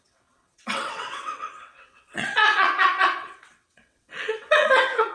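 Two women laughing in three bouts, starting about a second in.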